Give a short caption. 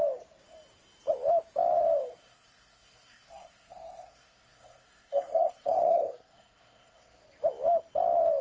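Spotted dove (tekukur) cooing.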